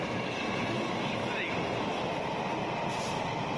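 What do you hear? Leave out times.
The Mingri tourist train running through an underground station without stopping.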